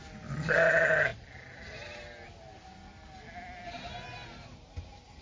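Sheep bleating: one loud bleat about half a second in, followed by fainter bleats.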